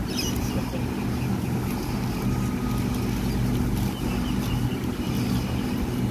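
Steady low hum of a stainless-steel double-deck electric train standing at a platform, its roof air-conditioning and auxiliary equipment running.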